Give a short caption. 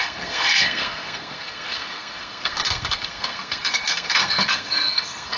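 Metal rack and pan handled inside a Masterbuilt propane smoker's cabinet.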